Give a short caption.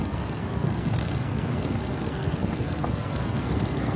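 Motorbike engine running steadily while riding along a paved road, with road and wind rumble.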